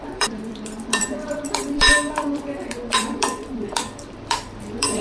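A metal spoon clinking and scraping against a bowl while stirring a wet tomato chutney, with irregular clinks about two a second and one louder knock about two seconds in.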